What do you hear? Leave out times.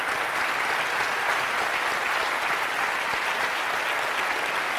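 Audience applauding at the close of a talk.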